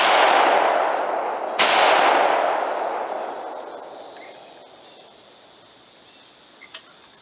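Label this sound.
gunshot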